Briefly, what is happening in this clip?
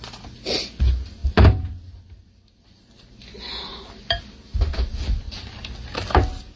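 Kitchen clatter: scattered knocks and clinks of containers and utensils being handled at the counter around a slow cooker.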